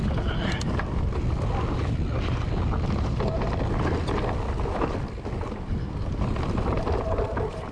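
Wind buffeting the microphone while a mountain bike is ridden along a dirt singletrack, with the steady rumble of tyres on the trail and scattered clicks and knocks from the bike over bumps.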